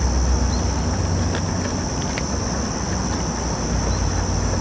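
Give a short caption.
Insects giving a steady, unbroken high-pitched trill over a low rumble that slowly grows louder.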